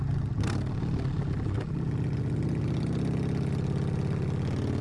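Motorcycle engine running at a steady speed, with a sharp click about a second in.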